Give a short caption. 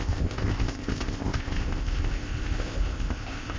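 Wind buffeting the action-camera microphone over the rumble and rattle of a Banshee Spitfire mountain bike riding fast down a dirt trail.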